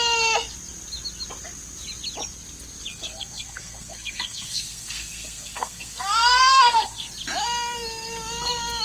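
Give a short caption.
Backyard chickens clucking and small chicks peeping throughout.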